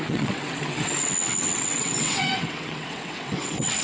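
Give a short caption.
Automated side-loader garbage truck, engine running steadily as it pulls up.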